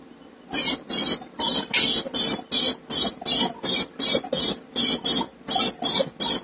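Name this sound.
spray paint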